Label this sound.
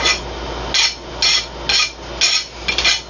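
file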